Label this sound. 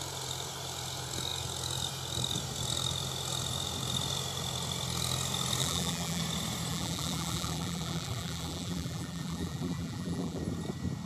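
tractor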